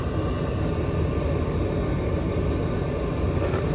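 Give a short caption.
Diesel air heater running on high: a steady whir and rumble of its fan and burner. A few faint light clicks from a spice jar being shaken over a pot.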